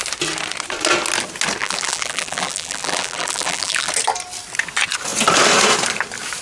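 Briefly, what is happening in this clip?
Eggshells cracking and being pulled apart by hand over a stainless steel bowl: many short, sharp clicks and crackles.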